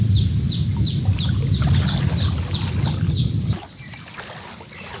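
A bird's short descending chirp repeats about three times a second over a low rumble. Both cut off abruptly about four seconds in, leaving faint sloshing of floodwater.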